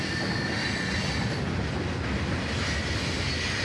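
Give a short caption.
Freight cars of a long mixed manifest train rolling past close by: a steady low rumble and clatter of steel wheels on the rails.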